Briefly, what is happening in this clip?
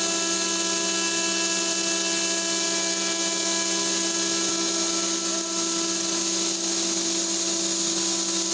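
MultiCam MG Series CNC router cutting sheet material, its rebuilt Euro spindle giving a steady whine with several held tones over a strong rushing hiss from the cutting and dust extraction. The main tone dips briefly a couple of times.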